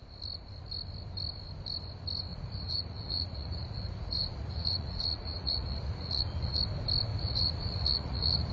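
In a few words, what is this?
cricket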